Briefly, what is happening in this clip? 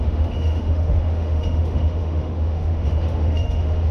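Scania N230UD double-decker bus's five-cylinder diesel engine droning steadily at cruising speed, heard from the upper deck over road noise, with light ticking rattles that come and go.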